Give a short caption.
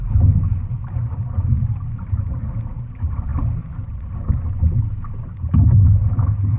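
Outrigger canoe under paddle.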